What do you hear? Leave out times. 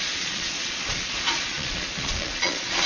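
Chopped steak sizzling in a frying pan on a gas burner while a spatula stirs and breaks it up.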